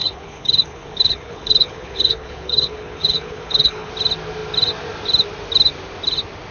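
A cricket chirping steadily, about two chirps a second, each chirp a quick high-pitched trill of a few pulses.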